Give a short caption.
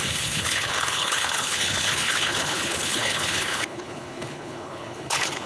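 A stream of water pouring and splashing over raw mutton pieces in a plastic colander, as they are rubbed and rinsed by hand.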